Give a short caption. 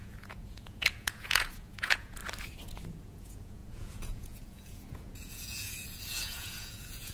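A metal spoon scoops and stirs coarse white scrub granules in a small glass dish, making dense, rapid, gritty scraping strokes through most of the stretch.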